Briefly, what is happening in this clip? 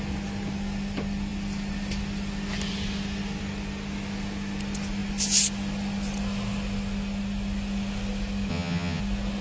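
A steady low machine hum that does not change.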